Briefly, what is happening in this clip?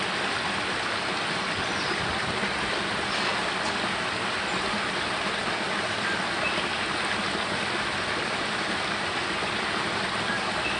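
Small spring-fed cascade spilling from a cave mouth over rocks into a pool: a steady rush of falling and running water.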